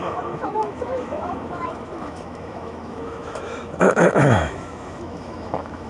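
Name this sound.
dog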